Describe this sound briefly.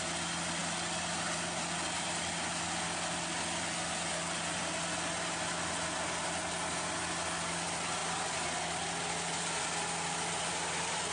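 Kubota crawler combine harvester's diesel engine running steadily as it drives through a flooded, muddy rice field.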